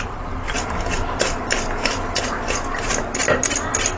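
Short scraping strokes of skin being rubbed and peeled off Chinese arrowhead corms by hand over a plastic bowl, about three a second, with one louder knock about three and a half seconds in.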